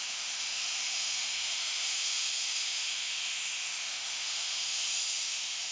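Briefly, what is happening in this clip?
Southern Railway U class 2-6-0 steam locomotive.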